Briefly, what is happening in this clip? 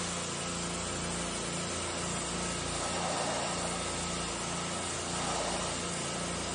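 Gas pressure washer running steadily: the small engine's even hum and throb under the hiss of the high-pressure water jet striking concrete.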